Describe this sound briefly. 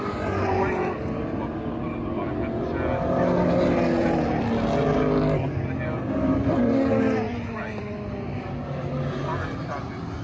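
V8-engined race cars passing one after another through a corner, each engine note rising and falling as the car goes by.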